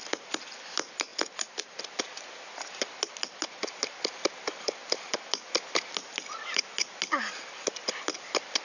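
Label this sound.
hand pick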